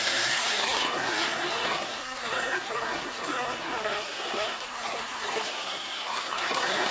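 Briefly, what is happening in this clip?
Traxxas X-Maxx electric RC monster truck running through water: the brushless motor whines, rising and falling in pitch with the throttle, over a rush of splashing.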